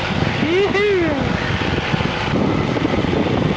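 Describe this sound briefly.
Aerobatic biplane's propeller engine at full power on the takeoff roll, a steady loud drone with no let-up as the plane accelerates down the runway.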